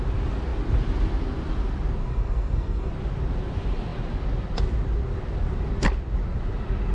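Steady low rumble of wind and riding noise on a bike-mounted GoPro's microphone while cycling, with two sharp clicks in the second half.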